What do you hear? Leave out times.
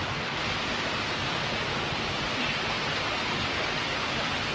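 Steady rush of water falling and running over rocks at a small forest waterfall.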